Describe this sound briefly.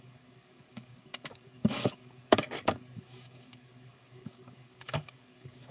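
Handling noises of leatherwork: a blue leather strip and a small plastic tool being worked on a poly cutting board, giving scattered light clicks and taps.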